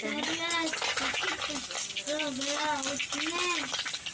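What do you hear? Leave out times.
A metal spatula scrapes and taps against an iron kadhai as pieces of fish frying in oil are lifted out, with sharp clinks from time to time. Over it, short rising-and-falling vocal calls repeat throughout.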